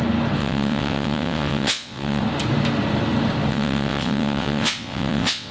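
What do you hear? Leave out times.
Hand-stretched biangbiang noodle dough being pulled and slapped against a work counter, giving sharp slaps in irregular bursts. This is the slapping from which the noodle's name is said to come.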